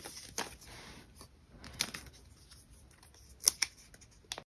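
Photocards and clear plastic binder sleeves being handled: soft rustling with a few sharp clicks and taps as the cards are slid into the pocket pages. The sound cuts off abruptly just before the end.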